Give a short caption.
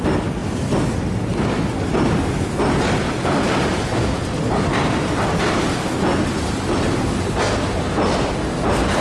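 Tobu Railway train crossing the steel railway bridge right beside the walkway: a loud, continuous rumble with repeated clacks of wheels over the rails.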